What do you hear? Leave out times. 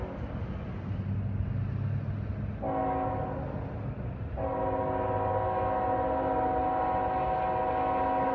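Norfolk Southern freight locomotive's air horn sounding the grade-crossing signal: two long blasts, a short one.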